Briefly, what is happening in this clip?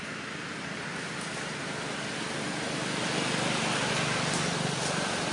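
A motor vehicle passing on a nearby road.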